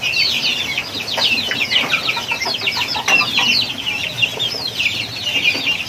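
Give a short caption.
A pen of chicks peeping constantly, many high chirps overlapping.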